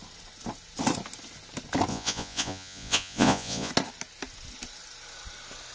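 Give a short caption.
Hard plastic Milwaukee PACKOUT organizer cases knocking and clacking as they are handled and set onto their mounts.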